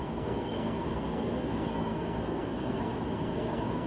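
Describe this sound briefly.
Interior running noise of a Taipei Metro C321 train with GTO-VVVF traction.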